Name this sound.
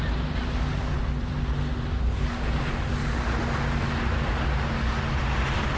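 ocean waves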